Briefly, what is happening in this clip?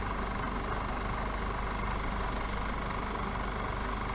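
Steady, unchanging mechanical drone with hiss and a low hum.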